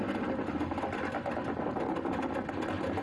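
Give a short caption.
Scrapped steam locomotive rolling slowly past while being hauled dead. Its running gear and rods clatter over the rails in a fast, even rattle.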